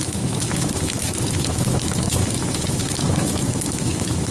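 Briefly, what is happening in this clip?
Forest fire burning.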